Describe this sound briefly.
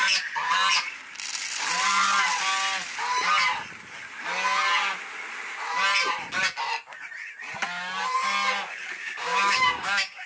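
A flock of domestic geese honking loudly and continuously, call after call overlapping.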